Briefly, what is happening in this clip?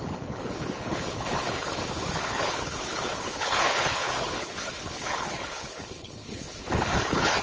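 Skis sliding over packed, groomed snow, with louder hissing scrapes at intervals as the skis turn, and wind rushing over the microphone.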